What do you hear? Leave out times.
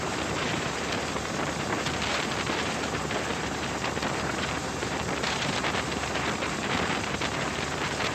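Tractor's diesel engine running steadily under way, close to the microphone, with wind noise on the mic.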